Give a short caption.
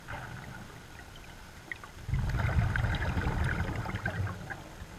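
Scuba diver breathing through a regulator underwater.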